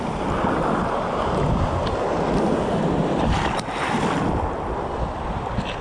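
Wind buffeting the microphone over the rush of surf, with rustling from the camera rubbing against clothing and a few sharp clicks about three and a half seconds in and near the end.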